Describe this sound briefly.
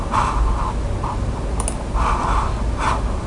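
Scattered clicks of a computer keyboard and mouse over a steady low electrical hum.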